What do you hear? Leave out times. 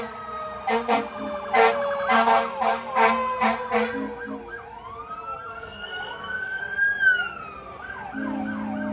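Emergency vehicle sirens sounding.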